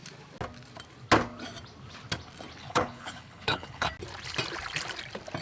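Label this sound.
pouring water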